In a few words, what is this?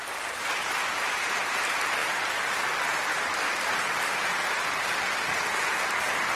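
audience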